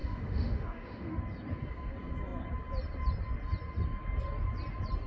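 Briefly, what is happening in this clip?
Airbus A321neo jet engines heard from afar during the takeoff roll: a low, uneven rumbling roar with a thin steady whine that creeps slightly up in pitch. Faint high chirps repeat over it.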